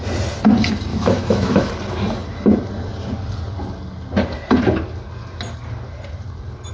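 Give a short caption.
Wooden spatula knocking and scraping against the side of an aluminium cooking pot as the layered rice of a biryani is mixed.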